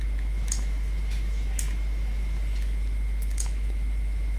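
Computer mouse button clicks, a few short sharp ones spaced irregularly, over a steady low electrical hum.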